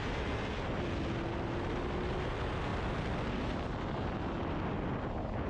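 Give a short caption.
Kawasaki Ninja 300 parallel-twin engine accelerating hard.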